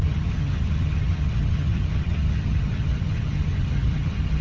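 Steady low rumble of an idling engine, with a faint hiss above it.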